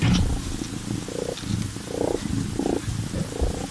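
Grey tabby kitten purring faintly, a low rumbling purr close to the microphone.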